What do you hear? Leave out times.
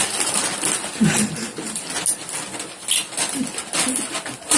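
Wrapping paper crinkling and rustling in irregular handfuls, with sticky tape being pulled and handled.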